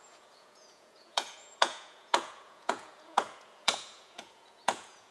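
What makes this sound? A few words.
axe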